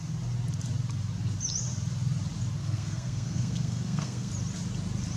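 A few short, high-pitched animal chirps, each dipping then rising in pitch, spaced a couple of seconds apart over a steady low rumble.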